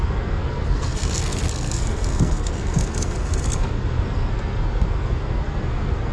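Steady low rumble of water running through an open dam spillway, mixed with wind on the microphone. A light high crackle comes in about half a second in and stops a few seconds later.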